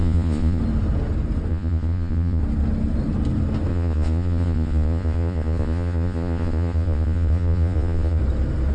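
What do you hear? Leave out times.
School bus diesel engine and road noise heard from inside the cab while driving: a steady low drone whose engine tones rise and fall a little as the speed changes.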